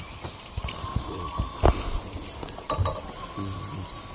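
Steady high-pitched drone of forest insects, with a single sharp click about two seconds in.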